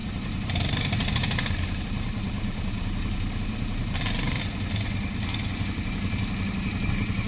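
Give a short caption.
Quad bike (ATV) engine running on a dirt trail.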